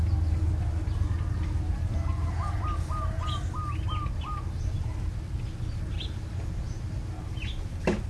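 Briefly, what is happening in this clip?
Birds chirping: scattered short calls and a couple of quick runs of repeated notes, over a low steady hum that slowly fades.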